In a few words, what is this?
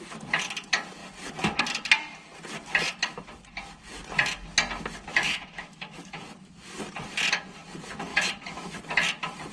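ratchet wrench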